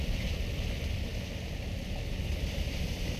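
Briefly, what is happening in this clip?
Steady low rumble of a fishing boat's engine, with water splashing beside the hull and wind on the microphone.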